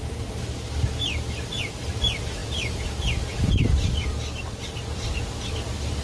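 A bird calling: a run of about a dozen short, high notes, each sliding downward, a few per second. Under it is a low rumble, with one brief louder low thump about three and a half seconds in.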